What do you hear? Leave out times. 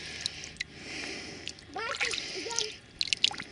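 Water dripping and trickling off a wet hand into shallow pond water, with many small sharp drips and splashes.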